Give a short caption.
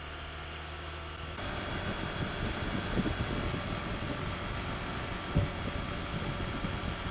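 Honda ADV160 scooter's single-cylinder engine running while ridden, its pitch rising and falling slowly.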